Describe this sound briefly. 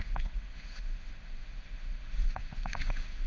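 Water sloshing and splashing in rocky shallows as a hooked walleye is drawn to the shore and grabbed by hand, with a string of short sharp clicks and knocks.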